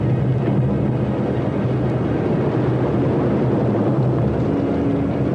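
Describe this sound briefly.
Steady low roar of volcanic gas and steam venting.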